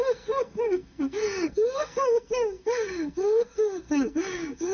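A voice crying out in a rapid run of short, high-pitched wails, each rising and then falling, about three a second, like overwrought sobbing.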